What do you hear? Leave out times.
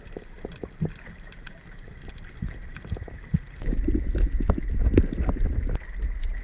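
Underwater sound picked up by a camera in a waterproof housing.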